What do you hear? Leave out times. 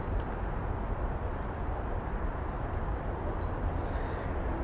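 Steady wind rumble buffeting the camera microphone.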